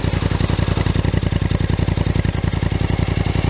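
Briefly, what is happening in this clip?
Kymco AK 550i scooter's parallel-twin engine through an Akrapovic slip-on exhaust, revved standing still.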